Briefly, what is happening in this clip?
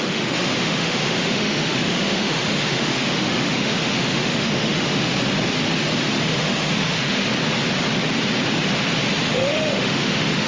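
Steady, loud rush of a tall waterfall pouring into its plunge pool, heard close to the falls.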